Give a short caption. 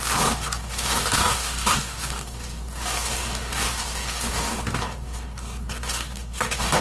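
Plastic bubble mailer crinkling and rustling in irregular bursts as it is handled and opened.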